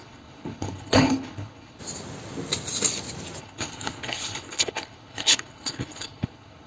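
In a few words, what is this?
knife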